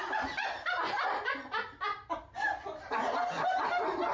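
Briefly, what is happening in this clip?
People laughing together.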